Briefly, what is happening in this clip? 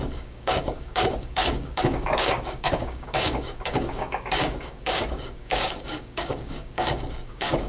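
Freshly sharpened kitchen knife cutting on a wooden cutting board.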